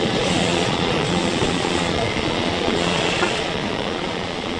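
Steam train's tender and coaches rolling slowly past along the platform, with a steady hiss of steam over the running noise.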